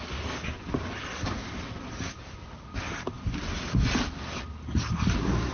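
Handling noise from moving the cardboard fan box and the camera: light rubbing and scattered knocks, with a louder thump about four seconds in.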